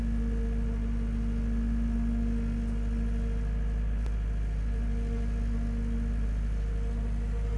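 Construction machinery running steadily during a concrete pour: a low engine drone with a constant hum that does not change.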